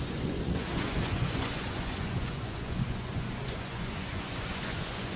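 Steady rushing water noise over a continuous deep rumble, with a few faint drip-like ticks.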